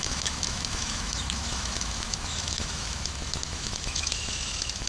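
Open plum-wood fire crackling under a grill grate: irregular sharp pops and snaps over a steady low rumble.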